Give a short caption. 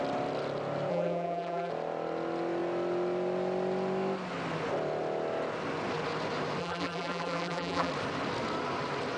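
Lotus Elise engine heard from inside the cabin, pulling hard with its note climbing in pitch.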